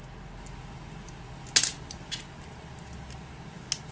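Plastic building bricks clicking as they are pressed together by hand: one sharp snap a little under two seconds in, a weaker click soon after, and another short click near the end.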